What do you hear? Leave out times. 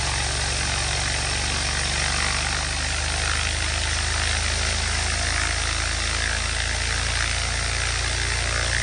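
Tarragon ultralight's UL Power aircraft engine and propeller on a ground run. The sound drops out briefly.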